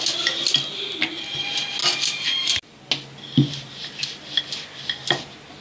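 Wooden rolling pin rolling dough out on a floured stone countertop: scattered clicks and knocks as the pin is pushed back and forth and set against the counter, quieter after about halfway.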